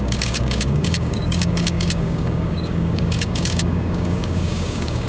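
Steady engine and road drone inside a moving car, with a quick, irregular run of sharp clicks over the first few seconds.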